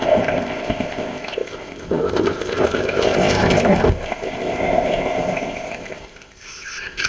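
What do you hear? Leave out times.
Toilet cistern flushing, heard from inside the tank.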